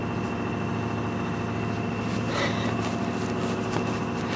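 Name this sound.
puppy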